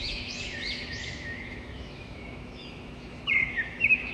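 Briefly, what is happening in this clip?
A songbird singing.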